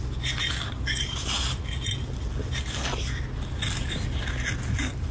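A few faint, short scratchy strokes, irregularly spaced, as a mini Zippo lighter insert is rubbed against a green abrasive scouring pad.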